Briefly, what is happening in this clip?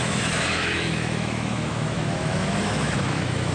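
Heavy diesel road traffic of buses and trucks, with engines running steadily.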